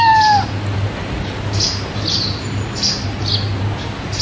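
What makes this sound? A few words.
kitten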